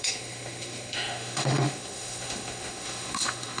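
Sharp clinks of a glass drink bottle being handled as a man drinks from it and then sets it down, with a short voiced breath or sigh about one and a half seconds in.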